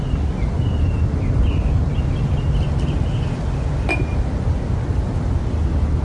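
Birds chirping, with a single sharp clink about three and a half seconds in, over a low steady rumble.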